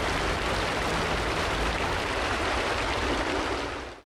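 Steady rain falling, an even soft hiss that fades out near the end.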